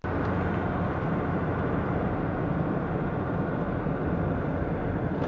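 Steady road and engine noise inside a vehicle's cabin at highway speed, a low rumble that cuts in abruptly under half a second in, after a few quiet moments.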